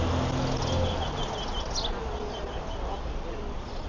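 Street ambience: a small bird chirping in a string of short, high, repeated notes, over a low engine hum that fades out about one and a half seconds in.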